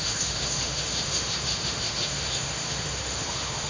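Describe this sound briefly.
Rural field ambience: insects keep up a steady high-pitched drone with a fast pulsing trill beneath it.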